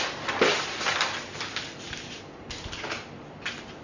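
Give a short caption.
Paper pattern pieces and a large sheet of tracing paper rustling and crinkling as they are moved and smoothed flat on a cutting mat.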